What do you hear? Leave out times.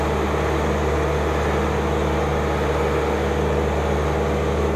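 Case 1107 EX vibratory road roller's diesel engine running steadily, heard loud and deep from the driver's seat.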